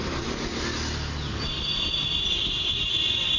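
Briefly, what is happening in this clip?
City road traffic heard from a moving bicycle under a steady low rumble, with several high-pitched vehicle horn honks.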